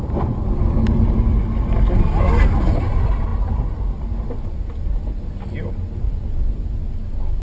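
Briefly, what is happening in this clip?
A car's engine and tyre noise heard inside the cabin as a steady low rumble.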